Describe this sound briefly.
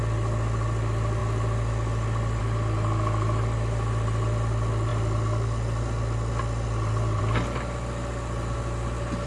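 Diesel engines of a JCB 3DX backhoe loader and a Mahindra 475 DI tractor running steadily.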